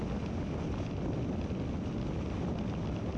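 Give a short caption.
Steady road and wind noise from a car cruising at highway speed: tyre roar on the asphalt, with wind rushing over the microphone.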